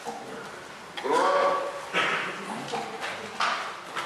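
Speech only: a man's voice speaking in short fragments, with pauses, in a large hall. The loudest word comes about a second in.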